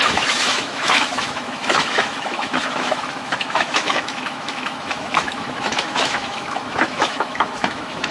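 Water lapping and sloshing against a boat's hull, with irregular small splashes and ticks.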